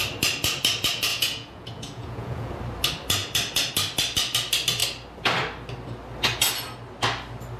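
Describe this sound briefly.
Pneumatic tool on a compressed-air line working bolts on a manual transmission case.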